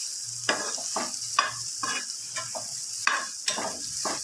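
Spatula stirring and scraping diced boiled potatoes around a non-stick frying pan, in short strokes about two a second, over a steady sizzle of frying in oil.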